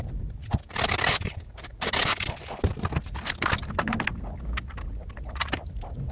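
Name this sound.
power tool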